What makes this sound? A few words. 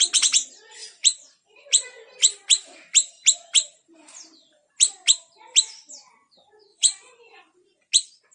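bulbul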